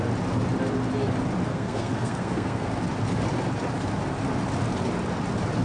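Trolley-style tour vehicle driving at a steady speed: an even engine and road rumble heard from inside the open-windowed cabin.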